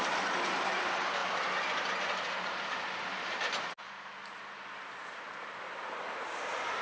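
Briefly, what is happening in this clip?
Rushing rumble of a train running on the rails.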